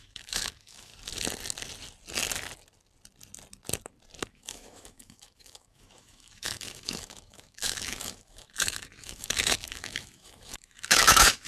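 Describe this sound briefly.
Dry soap bars being crushed and crumbled by hand, crunching and crackling in irregular bursts as the soap breaks into flakes.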